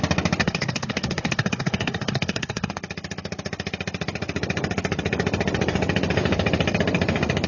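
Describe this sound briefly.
Small fishing-boat engine running steadily, with a fast, even knocking beat.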